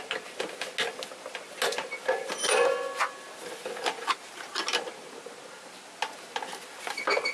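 Metal parts of a Yamaha NMAX front fork and the tool being fitted to it, clicking and clinking irregularly as they are handled. A sharp ringing metal clink comes about two and a half seconds in.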